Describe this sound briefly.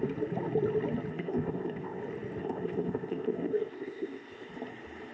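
Muffled underwater sound heard through a camera's sealed waterproof housing.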